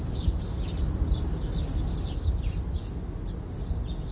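Small birds chirping in quick, high, short notes throughout, over a low steady hum.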